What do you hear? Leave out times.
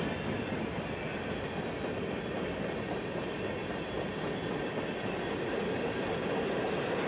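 Freight cars of a long mixed freight train rolling past close by: a steady, loud rumble and clatter of steel wheels over the rails, with a faint steady high squeal on top.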